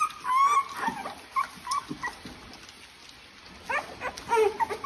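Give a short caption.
Three-week-old American Bully puppies whimpering and crying.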